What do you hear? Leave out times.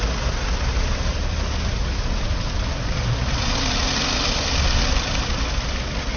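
Automatic rollover car wash gantry running: water jets hissing and spinning brushes scrubbing a car over the steady hum of the gantry's motors.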